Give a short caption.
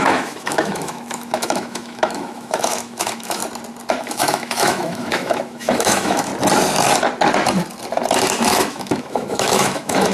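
Pretzel sticks snapping and crunching under the plastic wheels of a toy ambulance rolled back and forth over them, an irregular run of sharp cracks and crackles that comes in bursts as the wheels pass.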